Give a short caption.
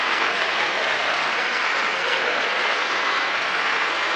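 Large audience applauding steadily, a dense even clatter of many hands.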